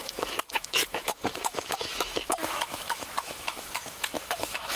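Wet lip-smacking while chewing soft durian flesh: an irregular run of sharp clicks, several a second.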